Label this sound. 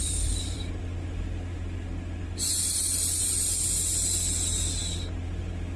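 shushing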